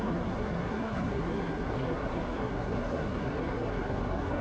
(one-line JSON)
{"title": "from/behind window, Mladinska, Maribor, Slovenia - late august wednesday evening", "date": "2013-08-28 22:35:00", "description": "with an atmosphere of distant football game", "latitude": "46.56", "longitude": "15.65", "altitude": "285", "timezone": "Europe/Ljubljana"}